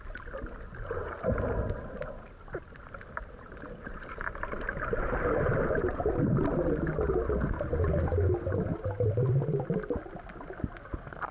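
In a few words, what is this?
water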